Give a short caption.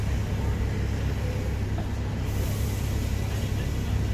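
City street traffic: buses and cars running past with a steady low rumble.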